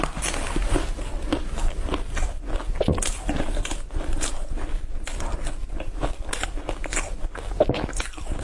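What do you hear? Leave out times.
Scraped freezer frost crunched and chewed close to the microphone: a dense, continuous run of crisp crackles and crunches as each mouthful is bitten down.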